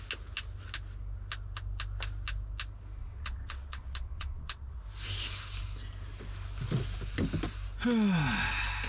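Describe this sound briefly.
Quick, irregular clicks and taps of small fishing tackle being handled.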